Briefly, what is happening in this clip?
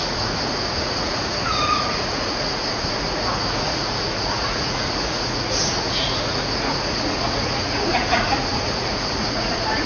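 Steady insect chorus, a continuous high-pitched buzz at several pitches at once.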